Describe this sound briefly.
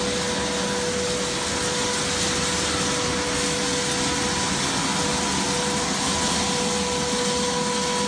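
Plastic pelletizing line running: a steady, loud machine noise with a constant whine, from the motors and the cooling fan over the pellet conveyor.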